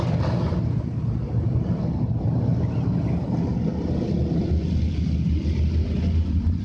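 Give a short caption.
IMCA Modified race cars' V8 engines running at low throttle as the cars circle slowly under caution.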